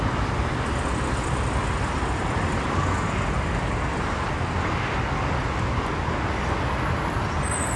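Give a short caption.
Steady freeway traffic noise from slow, heavy traffic including big trucks.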